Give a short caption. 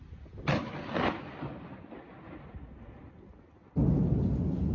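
Thunderclap during a thunderstorm.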